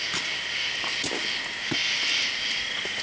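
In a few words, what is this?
crickets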